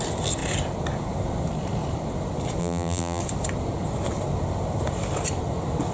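Table knife scraping strawberry jam out of a small jar and spreading it on a crusty bread roll: a scatter of short scrapes and clicks, the sharpest about three seconds in, over a faint steady outdoor background.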